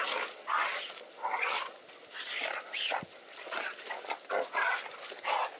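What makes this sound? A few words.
dog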